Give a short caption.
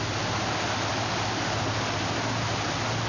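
Boat underway: steady, loud rushing of wind and water with a low, even engine drone beneath it.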